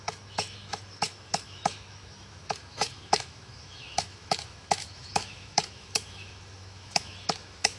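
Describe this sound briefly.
Pileated woodpecker chiselling into a tree trunk as it digs out a large cavity.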